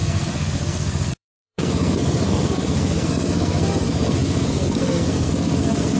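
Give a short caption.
Steady low mechanical hum under a constant wash of outdoor background noise.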